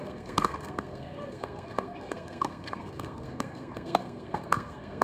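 Pickleball paddles hitting the plastic ball in a rally: a series of sharp, hollow pops at uneven gaps of about half a second to a second and a half. Voices murmur in the background.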